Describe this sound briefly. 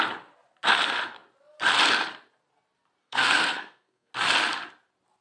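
Capsule Cutter Quatre electric mini food processor run in short pulses, its blades chopping food in the glass bowl.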